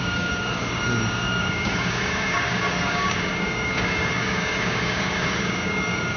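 Industrial plastics machinery running steadily, a hum under a high, even whine that steps up in pitch about two seconds in, with a few faint clicks.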